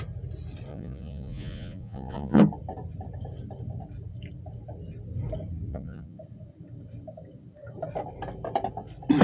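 A person drinking water straight from a plastic pitcher, with small wet mouth clicks and swallowing sounds. A short louder sound comes about two seconds in, and a louder burst near the end.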